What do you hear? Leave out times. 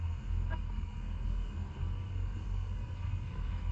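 Jet boat running at speed on the river: a steady low engine rumble mixed with the rush of wind and water.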